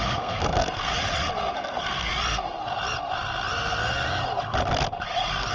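Onboard sound of a Team Associated B5M 1/10 2WD electric off-road buggy at racing speed: the whine of its Nosram Comet HD brushless motor and drivetrain rises and falls in pitch with the throttle. Tyre, dirt and chassis noise runs underneath, with a few brief cuts.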